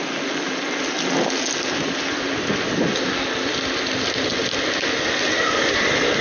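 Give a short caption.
Street ambience heard from a moving bicycle: a steady hiss of traffic and wind with scattered small clicks.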